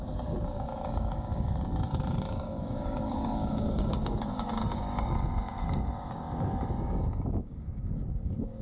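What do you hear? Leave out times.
Racing go-kart engines running round the circuit, their note rising and falling as the karts brake and accelerate through the corners.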